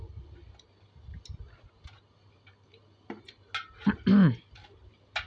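Spoon stirring thick, cooked sweet vermicelli in a metal pot: scattered light clicks and taps of the spoon, with one brief louder sound about four seconds in that dips in pitch.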